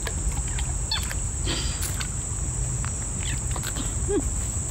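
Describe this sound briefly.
Steady high-pitched insect chorus with a few short squeaks and plops.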